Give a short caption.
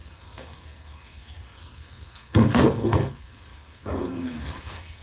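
Rustling and knocks from weeds and buried debris being pulled out by hand.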